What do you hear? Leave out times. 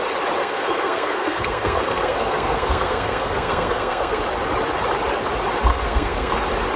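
River water flowing steadily, an even rushing sound.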